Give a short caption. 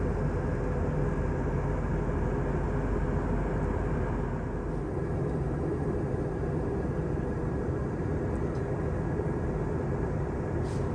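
Steady cabin noise inside an Airbus A321 airliner on approach: engine and airflow noise with a faint steady hum.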